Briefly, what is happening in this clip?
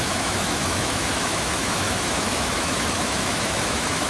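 Waterfall in heavy rainy-season flow: a loud, steady rush of falling water.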